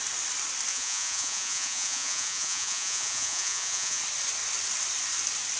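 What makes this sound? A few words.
model train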